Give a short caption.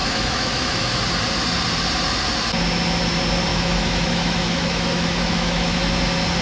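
Steady jet airliner engine noise.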